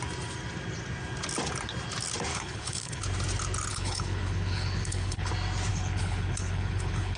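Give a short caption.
Metal tool clicks and clinks: a 3/8-inch ratchet, extension and 14 mm spark plug socket being fitted and turned to work a spark plug out of a 1.8-litre four-cylinder's plug well.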